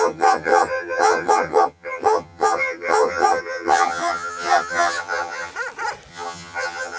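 A shepherd's dog barking rapidly and without pause, about four barks a second, fading near the end.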